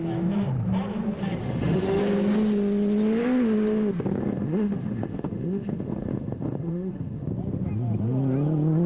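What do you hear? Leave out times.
Toyota Corolla WRC rally car's turbocharged four-cylinder engine at full throttle on gravel stages, the revs climbing and dropping again and again through gear changes, over the crunch and rush of the car on loose gravel.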